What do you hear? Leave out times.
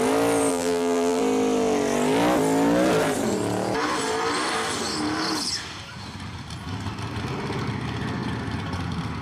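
Turbocharged V8 pickup truck revving hard, its pitch swooping up and down through a burnout.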